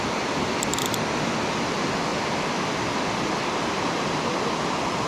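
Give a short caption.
Steady rush of river water over low riffles and weirs.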